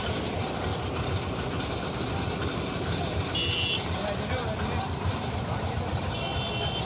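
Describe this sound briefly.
Traffic-jam noise of truck and car engines running close by, a steady low rumble.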